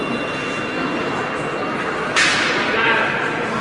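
Starting gun fired once for a race start, a single sharp crack about two seconds in that rings out through the large indoor hall, over steady hall chatter.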